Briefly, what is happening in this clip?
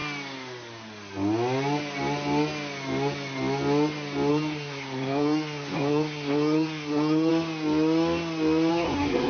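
Robin 302 brush cutter's 30 cc engine running at high revs with the throttle held open, its pitch wavering.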